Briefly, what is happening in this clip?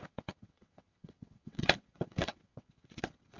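Kitchen knife cutting an apple on a plastic cutting board, with the pieces handled.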